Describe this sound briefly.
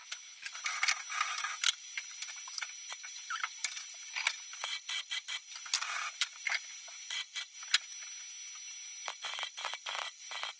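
MIG welder crackling in short bursts as a steel steering-column bracket is plug-welded to the car's bulkhead.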